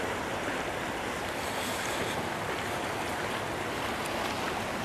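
Steady outdoor noise of wind and moving water, with no distinct events.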